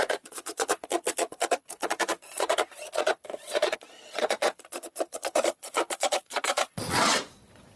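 Rapid, uneven scratching and rasping strokes against foam backer board for about seven seconds. Then comes one loud scrape, and a utility knife is drawn across a Hydro-Blok foam panel near the end.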